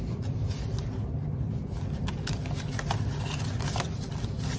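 Paper dollar bills being handled and sorted by hand: faint rustling with a few crisp flicks of the notes from about two seconds in, over a low steady hum.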